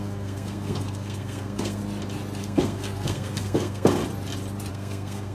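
Irregular metallic clicks and knocks of locking pliers working the front axle pivot pin of a Fordson Major tractor loose, the loudest a little after three and a half seconds in, over a steady low hum.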